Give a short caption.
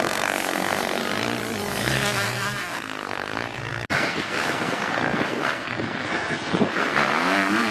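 Motocross dirt bike engines revving as the bikes ride through the sand track, the engine pitch rising and falling with the throttle, with several passes by.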